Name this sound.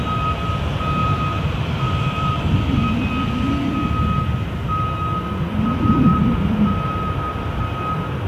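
reversing alarm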